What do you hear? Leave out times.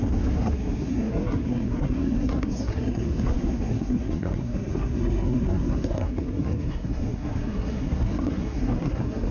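Steady wind rush on a bike-mounted GoPro Hero Session's microphone, with road and tyre rumble from the moving road bike.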